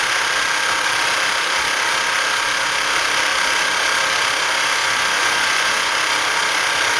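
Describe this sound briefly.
Double-needle computerised quilting machine with a Pfaff sewing head stitching steadily.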